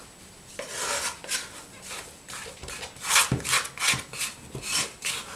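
Warm honey-cake dough being scraped out of a glass bowl onto a floured countertop: a run of irregular rubbing, scraping strokes, with a few soft knocks in the second half.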